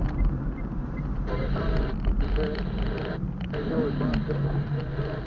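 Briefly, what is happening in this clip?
Car cabin road noise from a moving car.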